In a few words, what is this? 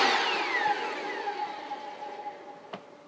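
miter saw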